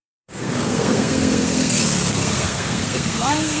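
Road traffic noise with the low engine rumble of a motor vehicle passing close by. It starts about half a second in after a brief click, and a voice begins near the end.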